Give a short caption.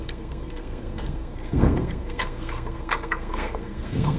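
Small scattered clicks and ticks of a screwdriver and wire working a screw terminal on an alarm control panel's circuit board.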